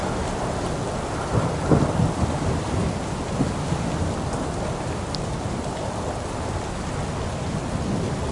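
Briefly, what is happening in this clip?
Hurricane storm noise on a phone's microphone: heavy wind-driven rain over floodwater, with low rumbling gusts that swell louder a couple of times.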